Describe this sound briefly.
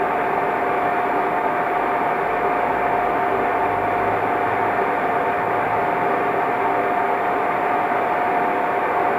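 A steady, unchanging drone.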